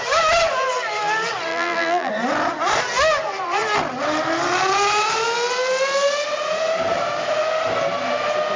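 The V10 of a 2004 BAR Honda 006 Formula One car revs hard up and down as the car spins in its own tyre smoke. About halfway through, it pulls away with one long, slowly rising note.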